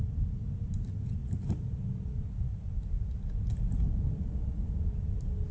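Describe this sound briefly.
Wind buffeting the microphone as a steady low rumble, with faint scattered clicks of magazines and .380 ACP cartridges being handled at a shooting table.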